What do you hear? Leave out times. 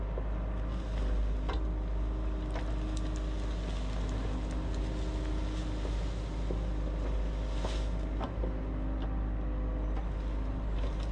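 Mini excavator's diesel engine running steadily, with repeated sharp knocks and cracks of wood breaking as trees are cleared.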